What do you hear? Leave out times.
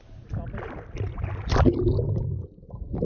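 Muffled underwater water noise picked up by a submerged camera while snorkeling: a dull rumbling and gurgling of water and bubbles, with little above the low range.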